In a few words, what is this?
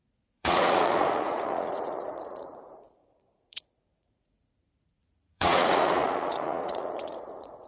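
gunshot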